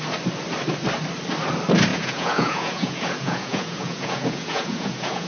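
Soft, irregular footfalls and clothing rustle of a child spinning around in place, with one louder thump about one and a half seconds in.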